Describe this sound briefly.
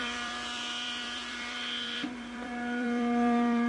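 Corded electric sander running with a steady motor hum.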